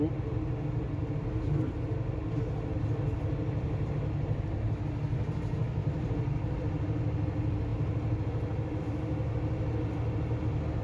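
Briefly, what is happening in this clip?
Mercedes-Benz Unimog truck driving steadily along a sandy track, heard from inside the cab: a constant engine and drivetrain drone with several steady low tones.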